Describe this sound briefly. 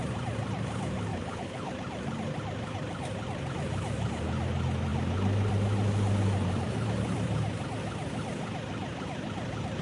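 Pre-blast warning siren sounding continuously across the earthwork site, the signal that a blast is imminent.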